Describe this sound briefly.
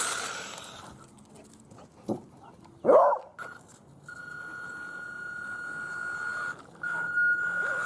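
Beagle barking at a radio-controlled rock crawler.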